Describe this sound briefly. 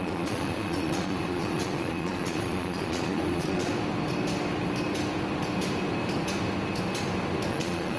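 Fiber optic cable production machinery running: a steady mechanical hum with a constant high whine and a regular ticking.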